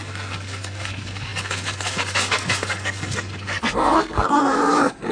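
A dog panting over a low steady hum, then three short pitched dog calls from about four seconds in that stop abruptly.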